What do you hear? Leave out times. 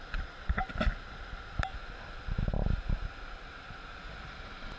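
Steady cockpit noise of a Boeing 737 in flight: an even rush of air with a faint hum.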